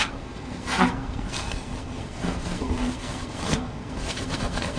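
Cloth wiping and rubbing a dimpled metal camper step, in several short swishes.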